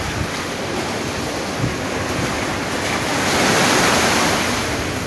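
Ocean surf washing onto the beach, a steady rush that swells into a louder breaking wave about three and a half seconds in.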